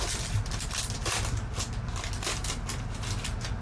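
Foil trading-card pack wrapper crinkling and cards being handled: a run of short, crackly rustles, loudest about one and a half seconds in and again about two and a half seconds in.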